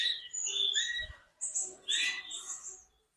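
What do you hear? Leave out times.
Canaries chirping and singing in their breeding cages.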